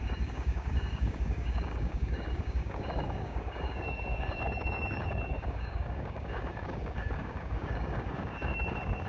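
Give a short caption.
Freight train rolling past with a steady low rumble of cars on the rails.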